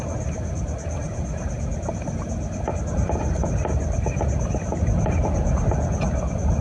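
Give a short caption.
Steady high chirring of insects over a low rumble of wind on the microphone, with scattered small clicks.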